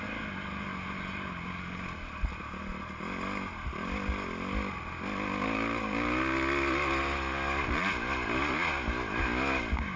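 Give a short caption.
Honda CRF150R's four-stroke single-cylinder engine revving up and dropping back over and over as the dirt bike is raced through turns and straights, with wind rush on a helmet-mounted microphone.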